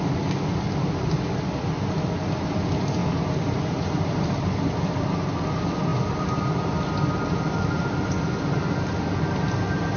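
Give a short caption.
Steady low-pitched noise, even throughout.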